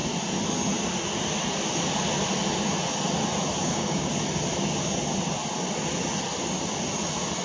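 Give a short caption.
Boeing 737-800's CFM56-7B turbofan engines running steadily at low thrust as the airliner taxis past close by.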